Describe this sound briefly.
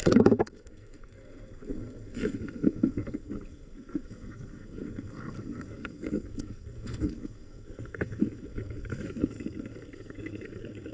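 Heard from underwater in a clear river pool.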